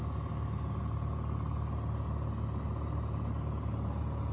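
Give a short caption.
Piper Dakota's six-cylinder Lycoming engine and propeller droning steadily at cruise, heard inside the cabin.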